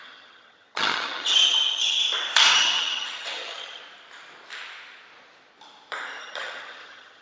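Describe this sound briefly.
Table tennis ball clicking off the bats and the table in a short rally.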